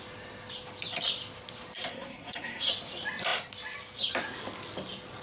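A few sharp metallic clicks of a 22 mm spanner on the Suzuki DR650's fork top bolts as it is fitted and pulled on to loosen them, with small birds chirping faintly throughout.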